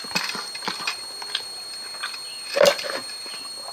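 Close-up chewing and mouth sounds of someone eating rice and thinly sliced fried tempeh by hand, with small scattered clicks and smacks, and one sharp, much louder smack about three seconds in.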